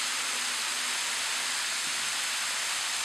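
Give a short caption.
Steady hiss, even and unbroken.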